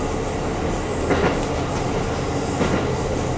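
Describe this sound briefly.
JR Hokkaido KiHa 150 diesel railcar running along the line, heard from inside the front of the car: the steady hum of the diesel engine and the rumble of the wheels.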